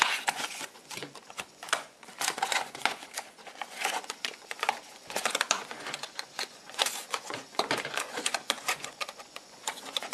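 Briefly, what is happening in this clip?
Retail packaging of a graphing calculator being unpacked by hand: cardboard, paper and plastic rustling and crinkling, with many irregular clicks and taps as the contents are pulled out and set down.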